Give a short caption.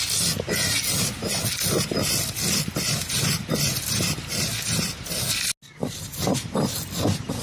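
Stone roller of a granite ammi (flat grinding stone) rolled back and forth over roasted whole dry spices, with repeated rough grinding and grating strokes as the chillies and seeds are crushed into powder.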